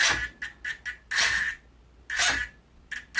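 RC glider elevator servo whirring in a series of short bursts, stopping and starting, as it swings the all-moving stabilizer back and forth through its high-rate throw.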